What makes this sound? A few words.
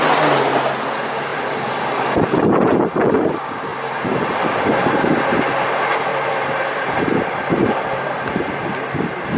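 passenger train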